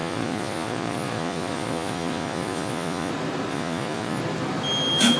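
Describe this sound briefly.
Steady hum of ventilation and equipment fans.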